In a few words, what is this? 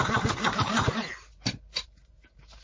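stick blender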